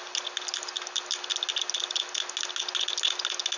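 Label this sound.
ratchet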